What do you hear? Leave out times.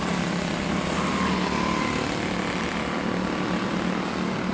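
A pack of quarter midget race cars running flat out around a short oval, their small single-cylinder engines making a steady high buzz whose pitch rises and falls as the cars pass and lift through the turns.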